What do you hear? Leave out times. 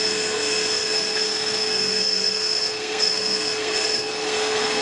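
Tool and cutter grinder running, with its noisy motor, while a vacuum cleaner hose sucks dust at the wheel as a diamond dresses the stone. A steady whine over a rush of air.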